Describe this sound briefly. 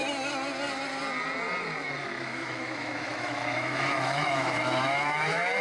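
BZM two-stroke petrol engine of a radio-controlled race boat running at speed, its pitch rising and falling as the throttle changes.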